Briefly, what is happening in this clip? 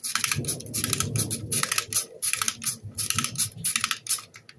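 Zarwolf Zoids toy mechanism.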